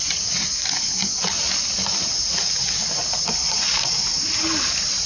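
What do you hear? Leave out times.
Steady high-pitched drone of an insect chorus.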